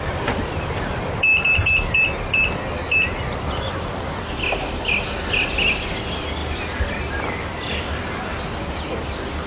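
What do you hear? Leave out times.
Outdoor ambience.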